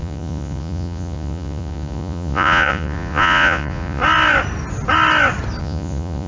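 A crow cawing four times in a row, harsh calls a little under a second apart, starting about two and a half seconds in.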